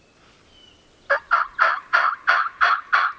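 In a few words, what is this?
turkey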